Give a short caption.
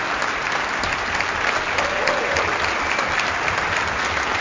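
Large audience applauding, a steady, dense clapping that holds at an even level without letting up.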